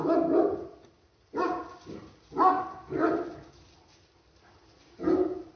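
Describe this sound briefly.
German Shepherd barking repeatedly: about six loud barks with short, uneven gaps between them.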